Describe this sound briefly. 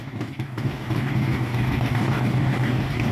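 1997 Harley-Davidson Heritage Softail Classic's Evolution V-twin running through long fishtail exhaust pipes.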